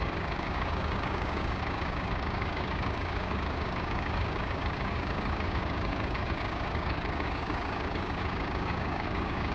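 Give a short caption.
KamAZ concrete mixer truck's diesel engine running steadily as the truck creeps forward in slow traffic, mixed with the noise of the surrounding street traffic.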